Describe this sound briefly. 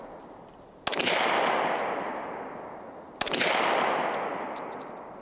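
Glock 20 10mm pistol firing hand-loaded, cast-lead, Lee Liquid Alox-lubricated bullets through an Alpha Wolf aftermarket barrel.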